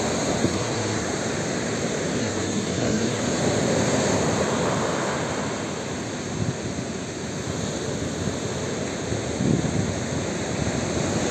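Sea surf breaking and washing up a beach, a continuous wash of waves that swells a little about three and a half seconds in and eases briefly after, with wind rumbling on the microphone.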